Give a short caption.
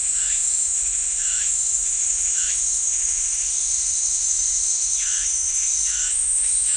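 Cicadas singing: a continuous high-pitched shrill drone, overlaid with a rhythmic series of short pulsing calls.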